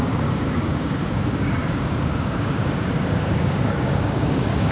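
Steady low rumble of outdoor background noise with an even hiss above it, with no distinct calls or knocks.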